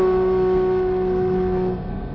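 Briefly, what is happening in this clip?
Porsche Cayman GT4 RS's 4.0-litre naturally aspirated flat-six heard from inside the cabin at high revs.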